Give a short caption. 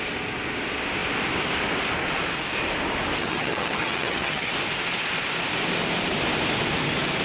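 WashTec SoftCare 2 Pro rollover car wash in its brush-wash stage. The rotating brushes scrub the car under a steady spray of water, with the machine's motors and pumps humming beneath.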